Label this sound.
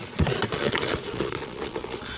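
packing paper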